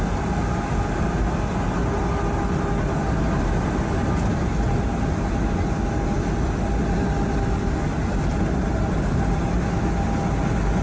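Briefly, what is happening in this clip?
Semi truck cruising at highway speed, heard inside the cab: a steady drone of diesel engine and tyre noise, with a faint steady whine on top.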